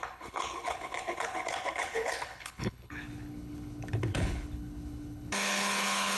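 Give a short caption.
Plywood being cut by hand with a coping saw.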